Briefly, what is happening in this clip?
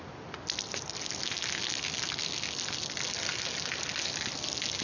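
A few separate water drips.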